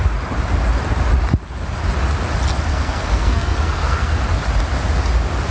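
Wind buffeting a smartphone's built-in microphone during a handheld walk: a steady, gusting low rumble with a brief drop a little under one and a half seconds in.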